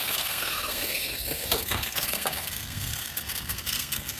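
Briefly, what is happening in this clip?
Toy Dodge Charger RC monster truck running hard: its small electric motor and gears whining and its tyres scrabbling over wood-chip mulch and concrete, with scattered knocks as it bumps down a curb and tumbles.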